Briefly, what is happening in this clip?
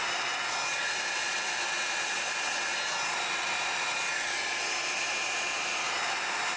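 Small handheld electric blower running steadily with a high motor whine, blowing air over wet alcohol ink on paper to push and dry it.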